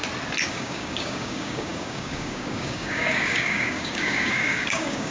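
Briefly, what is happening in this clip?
Fingers mixing cooked rice and fish on a steel plate: soft squishing with scattered sharp clicks of fingers against the metal.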